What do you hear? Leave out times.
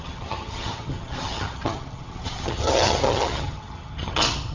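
Unboxing sounds: a cardboard box opened and fabric leg sleeves slid out and handled.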